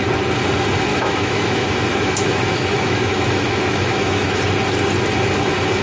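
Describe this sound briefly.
Prawns and squid simmering in a lidded pan: a steady bubbling hiss.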